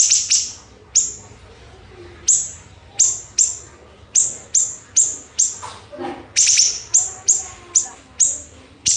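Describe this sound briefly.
Small songbird singing.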